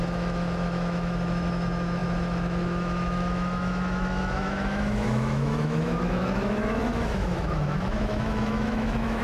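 Lancia Delta S4 rally car's turbocharged and supercharged four-cylinder engine, running at a steady note, then revving up about four and a half seconds in, with a brief dip in pitch and a renewed rise near the end.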